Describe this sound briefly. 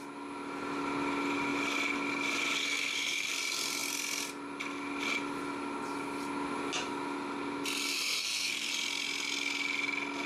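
Neureiter Twister XL wood lathe running with a steady whine while a refiner scrapes the foot of a spinning wooden bowl. The cutting hiss comes and goes in several passes with short breaks.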